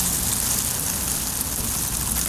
Quartier des Bruyères, Ottignies-Louvain-la-Neuve, Belgique - Spring wind
The wind in the arbours, in a very quiet park.
13 March, 14:00